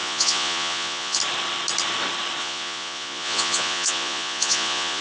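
Computer mouse button clicking, a click every half second to a second, most of them quick double ticks of press and release, over a faint steady hum.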